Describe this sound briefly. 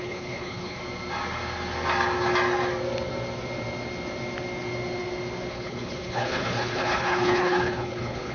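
Kemper single-speed spiral mixer running empty: a motor hum with a steady whine as the spiral hook and stainless steel bowl turn, swelling louder now and then.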